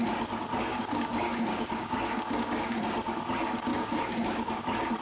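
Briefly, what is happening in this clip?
NeoDen TM240A desktop pick-and-place machine running with both placement heads, picking and mounting components: a steady whirring hum from its motors and built-in vacuum pumps, with a fast, regular ticking.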